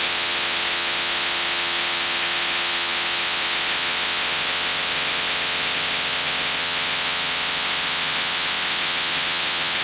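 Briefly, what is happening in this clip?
Steady electrical mains buzz and hiss from the live microphone and sound system, unchanging throughout.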